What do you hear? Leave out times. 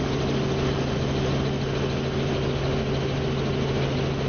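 Helicopter in flight, heard from inside the cabin: the engine and rotor make a constant, even drone with a steady low hum.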